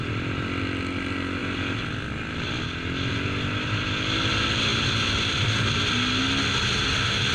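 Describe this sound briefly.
KTM 450cc four-stroke single-cylinder motocross engine running under load through soft sand, its pitch rising and falling as the throttle is worked.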